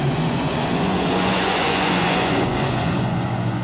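Nitro-burning drag racing car launching off the line and running down the strip at full throttle: a loud, steady engine note that dips briefly in pitch about three seconds in.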